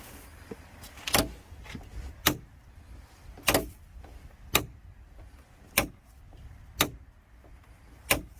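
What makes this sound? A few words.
footsteps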